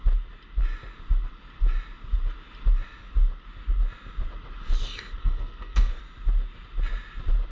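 Regular low thumps about twice a second, at a walking rhythm, over a steady hiss: a rig-mounted camera jolted with each step as it is carried across the sand.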